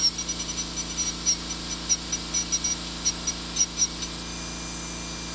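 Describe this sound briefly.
A high-speed dental drill with a #2 carbide round bur whines steadily.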